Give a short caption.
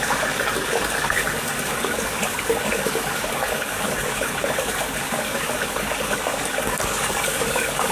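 Steady trickling of running water.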